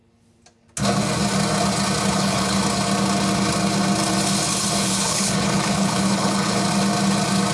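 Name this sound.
electric saw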